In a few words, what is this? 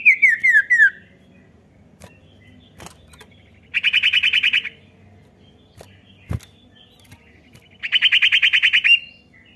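bird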